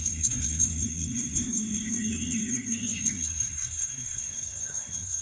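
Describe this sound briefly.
Insects calling in a steady, high-pitched chorus with an even rhythmic pulse. A few short bursts of bird chirps come and go over a low hum.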